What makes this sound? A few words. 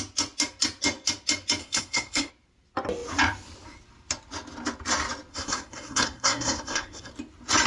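hammer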